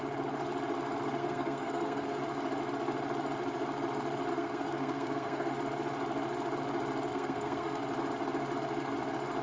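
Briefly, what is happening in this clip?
A cine film projector running: a steady mechanical whirr with a fast, even clatter that does not change.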